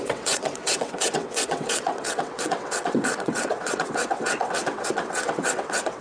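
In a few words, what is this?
ratchet wrench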